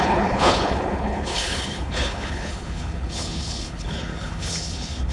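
A man breathing heavily in ragged, irregular gasps, over a low steady hum.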